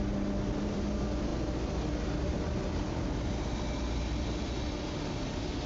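Strippit CNC turret punch press running steadily without punching: a loud, even machine hum with a few held tones and no strokes or impacts.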